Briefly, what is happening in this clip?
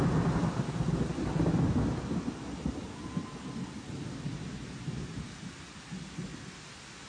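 Thunderstorm.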